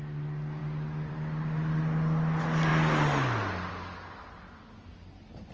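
A motor vehicle driving past: its engine hum and tyre noise grow louder, peak about two and a half seconds in, drop in pitch as it passes, then fade away.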